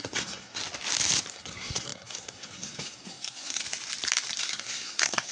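Rustling and handling noise as things are moved about on bedding close to the microphone, with scattered clicks and knocks and a louder rustle about a second in.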